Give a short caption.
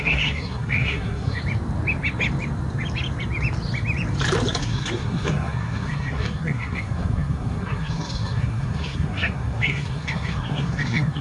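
Indian Runner ducklings peeping.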